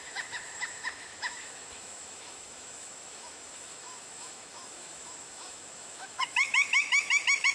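Pileated woodpecker chick calling from its nest cavity: near the end, a loud, rapid series of about a dozen short down-slurred notes in under two seconds. Fainter evenly spaced notes come at the start, over a steady high insect drone.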